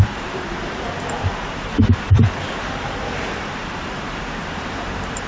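A few soft computer keyboard and mouse clicks against a quiet room: two just after the start and a quick cluster of three about one and a half seconds in.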